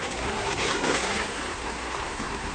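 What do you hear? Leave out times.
Choppy sea waves washing and breaking against a rocky shore, under steady rain. Gusts of wind rumble on the microphone now and then.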